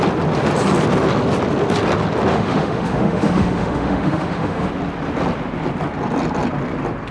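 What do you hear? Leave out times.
Rolling suitcase wheels on paved ground.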